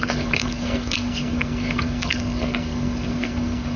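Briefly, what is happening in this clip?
A person chewing close to the microphone: scattered small clicks and smacks over a steady low hum.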